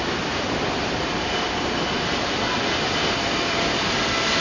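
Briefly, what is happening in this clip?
Zipline trolley running along a steel cable: a steady rushing whir that grows slowly louder as the riders approach.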